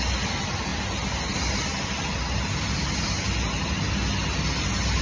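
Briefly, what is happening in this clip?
Steady hiss of compressed air from a gravity-feed paint spray gun over the low, even noise of a spray booth's ventilation running.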